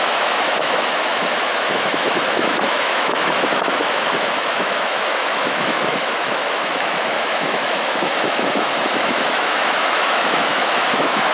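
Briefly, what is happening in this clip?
Ocean surf breaking and washing up the beach, a steady rushing hiss with wind on the microphone.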